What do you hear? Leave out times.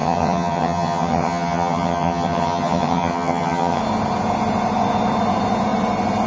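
Front-loading washing machines running, a steady motor hum with water and drum noise.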